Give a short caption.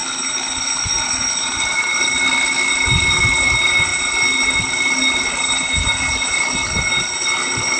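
Taiwan Railways EMU800 electric commuter train squealing to a stop.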